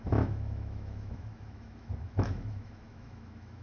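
NVX 8-inch car-audio subwoofer playing free-air, with no enclosure, reproducing a bass-heavy test track. Deep bass notes run throughout, broken by two sharp loud hits, about a quarter second in and again about two and a half seconds in.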